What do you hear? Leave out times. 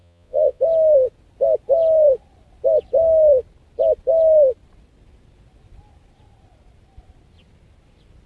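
Spotted dove cooing.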